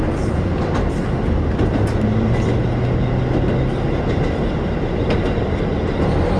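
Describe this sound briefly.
Diesel railcar heard from inside the car, its engine running under power with a steady drone over the rumble of wheels on the rails.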